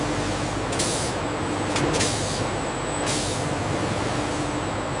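Steady factory machinery hum with short bursts of air hiss, like pneumatic valves venting, about a second and two seconds in and again a little past three seconds.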